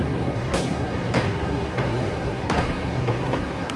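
A few scattered sharp clicks, about four in all and spaced irregularly, over a steady background hiss, with a brief low voice sound at the very start.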